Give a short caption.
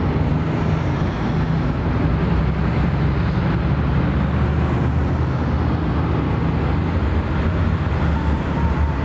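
Heavy road traffic passing close by: diesel semi-trucks and cars in a continuous stream. The low engine drone of the lorries rises and falls as each one goes past, over steady tyre noise.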